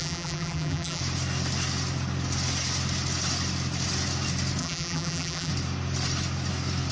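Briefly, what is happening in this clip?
Skid steer loader's engine running at a steady speed while the machine drives and turns, a constant low engine hum with a hiss of machine noise above it.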